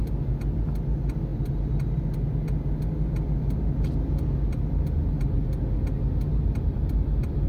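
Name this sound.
traffic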